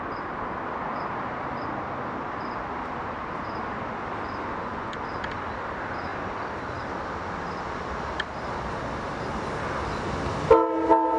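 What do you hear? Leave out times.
Steady low rumble of an approaching Amtrak passenger train led by a GE P42DC locomotive.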